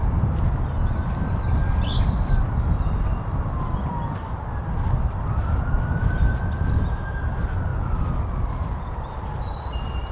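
A steady low rumble with a distant siren wailing slowly up and down, and a few short bird chirps.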